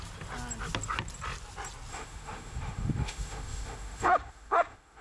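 Dog giving two short, loud yips about half a second apart near the end, after a few light knocks about a second in.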